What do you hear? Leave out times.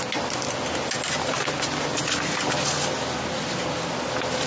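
Irregular small clicks and light rattles of wiring, plastic connectors and cable ties being handled in a car engine bay.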